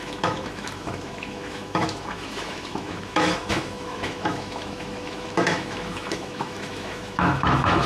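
Beef karahi sizzling in the pan while it is stirred, with scattered sharp clinks of the utensil against the karahi and a quick run of scrapes and knocks near the end.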